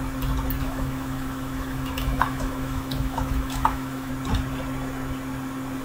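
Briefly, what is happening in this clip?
Typing on a computer keyboard: irregular, quick key clicks, over a steady low hum.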